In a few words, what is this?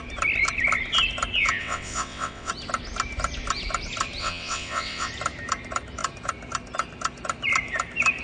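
clock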